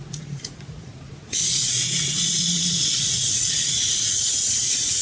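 A small battery-powered line-following toy tank's electric motors switch on about one and a half seconds in and run with a steady, high, hissing whir.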